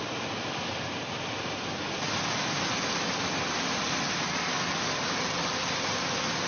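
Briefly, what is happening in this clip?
NON Food Machinery shrimp cooking line running.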